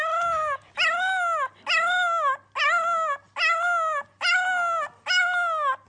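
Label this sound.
dog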